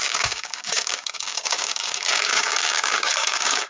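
Clear plastic cellophane bag crinkling and crackling as it is handled and opened by hand, busiest in the second half.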